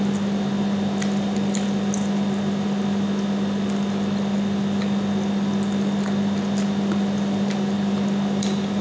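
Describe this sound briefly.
A person eating chicken and rice by hand: chewing and soft squishing mouth sounds, with a few sharp clicks, over a steady electrical hum.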